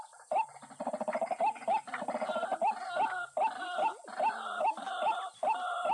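White-breasted waterhen calling: loud, short, hooked calls repeated about twice a second, turning busier and overlapping, as from more than one bird, from about half a second in.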